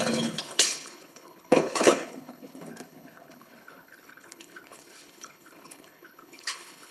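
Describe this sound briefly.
Tap water running into a stainless steel sink while cooked rice vermicelli is rinsed and drained. Several loud knocks and clatters come from the metal tray and plastic colander being handled.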